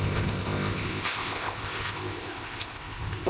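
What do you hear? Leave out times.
Jeep Grand Cherokee WJ crawling through a mud hole.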